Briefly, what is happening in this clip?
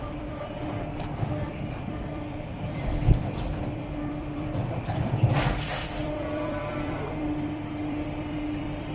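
VARMO feeding machine running with a steady, even motor hum, with a few sharp knocks now and then.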